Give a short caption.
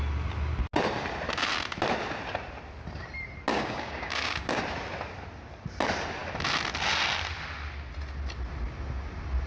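Aerial fireworks going off.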